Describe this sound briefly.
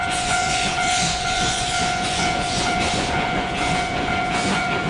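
DT668 steam locomotive running.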